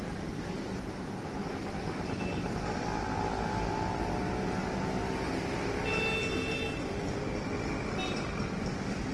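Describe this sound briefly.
Road traffic of cars and a bus passing close.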